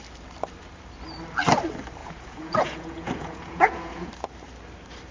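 A swimming dog giving about four short, sharp yelps and whines, roughly one a second from about one and a half seconds in, with a held whining tone between them.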